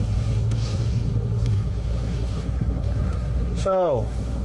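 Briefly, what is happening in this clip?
Steady low rumble of a car idling, heard from inside the cabin.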